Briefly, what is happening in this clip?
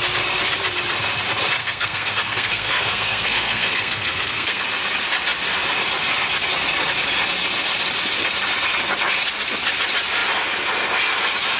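Blow dryers blowing air over a dog's coat.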